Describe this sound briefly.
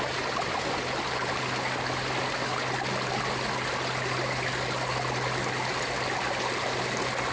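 Water running steadily into a garden pond, a continuous trickling and splashing.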